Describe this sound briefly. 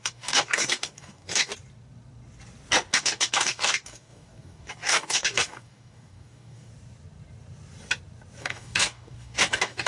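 A pair of deer antlers clashed, ticked and ground together in a rattling sequence that imitates two whitetail bucks fighting.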